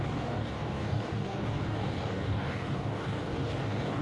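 Aircraft engine droning steadily, a low, even noise with hiss from an old newsreel soundtrack.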